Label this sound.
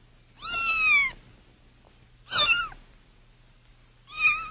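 cat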